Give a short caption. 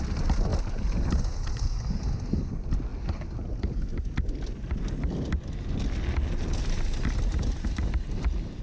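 Wind buffeting the action-camera microphone on a fast downhill mountain-bike descent, over the rolling of tyres on a dry dirt trail and a continual clatter of knocks and rattles from the bike over rough ground.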